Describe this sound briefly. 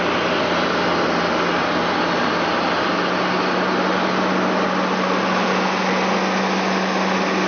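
Cat 325L hydraulic excavator's diesel engine running steadily: a constant drone with a strong low hum.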